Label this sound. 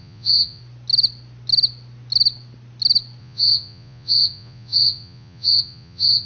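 cricket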